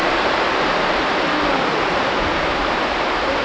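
Steady rush of surf breaking on the beach, an even wash of noise with no pauses.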